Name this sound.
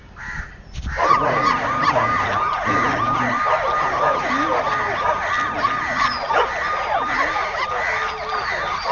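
animal calls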